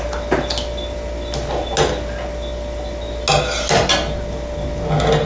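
Wooden chopsticks clicking and knocking against a stainless steel saucepan as boiled sausages are lifted out: a scattering of light clinks, the loudest two about three and a half seconds in.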